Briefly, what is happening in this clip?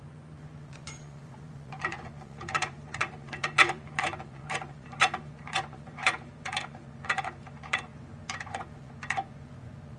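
Hand tools working a Dodge diesel's torque converter bolts loose.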